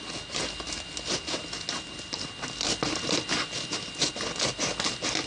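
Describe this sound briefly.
Scissors cutting open a yellow padded mailer.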